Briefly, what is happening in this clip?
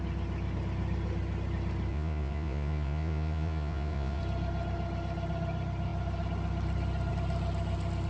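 Narrowboat's diesel engine running steadily at slow cruising speed, a low even throb.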